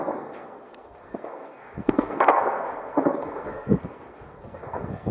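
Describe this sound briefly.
Distant gunfire and explosions from fighting around the airport: a string of sharp cracks and several heavier bangs, each rolling away in a long echo.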